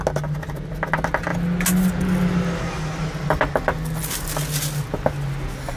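Quick strokes of a small paintbrush over the glass tile of a wooden sharpening holder, heard as a rapid run of light ticks, followed by a few separate light knocks and a brief rustle as a sandpaper sheet is laid on the tile. A low steady hum runs underneath.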